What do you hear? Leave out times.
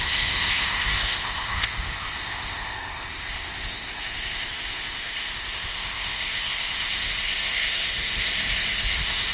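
Go-kart engine running continuously, its pitch slowly rising and falling with the revs.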